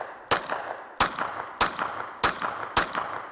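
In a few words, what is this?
pistol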